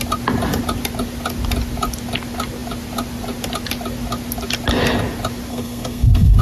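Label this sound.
clock movement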